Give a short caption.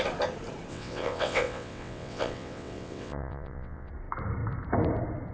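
House sparrows on a feeder table, slowed down.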